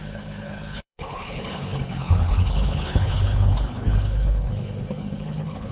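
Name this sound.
motorcycle engine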